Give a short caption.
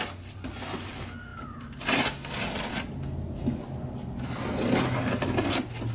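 Cardboard shipping box being torn open by hand.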